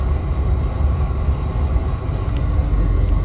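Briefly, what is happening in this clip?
Greyhound coach heard from inside the cabin while driving: a steady low rumble of engine and road noise.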